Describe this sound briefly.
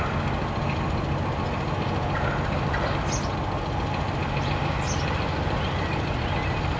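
Steady low rumble with faint, short high chirps scattered through it.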